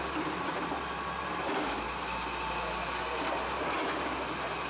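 An engine running steadily under a dense, even wash of street noise.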